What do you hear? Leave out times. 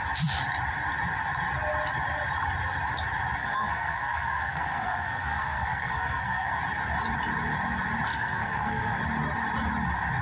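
Small clicks and cracks of a seafood shell being pulled apart by hand.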